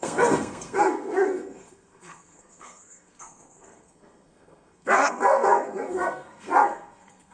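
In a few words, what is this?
dog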